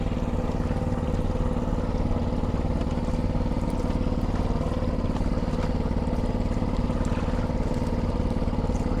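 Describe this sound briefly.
A fishing boat's small engine running steadily at an even speed.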